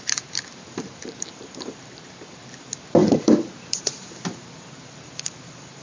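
Handling noises of a plastic action figure and the camera: scattered light clicks and taps, with a louder cluster of knocks about two and a half seconds in and a few ticks after.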